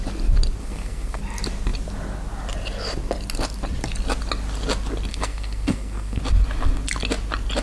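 A person chewing a mouthful of leafy arugula salad: soft, irregular crunches and wet mouth clicks, a few slightly louder about half a second in and again near two-thirds of the way through.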